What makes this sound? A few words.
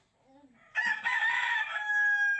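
rooster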